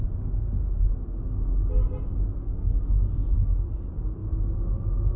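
A car driving along a street, heard through a dashcam as a heavy low rumble of engine and road noise, with a car horn sounding over it.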